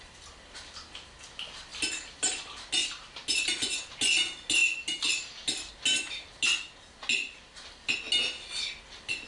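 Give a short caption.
Forks clinking and scraping against dinner plates while people eat salad.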